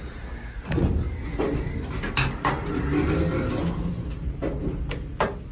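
Elevator doors sliding, with a low rumble that starts about a second in, followed by several sharp clicks.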